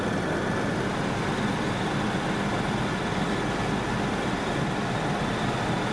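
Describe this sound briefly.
Steady cabin noise of a helicopter in cruise flight: the even drone and rush of engine and rotor heard from inside the cabin, with a faint constant high whine over it.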